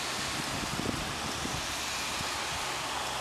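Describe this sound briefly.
Road traffic passing on a street.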